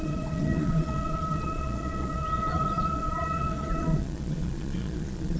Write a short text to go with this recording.
horses and hounds ... parabolic ...